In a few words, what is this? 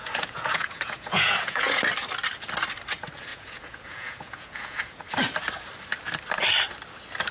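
bamboo poles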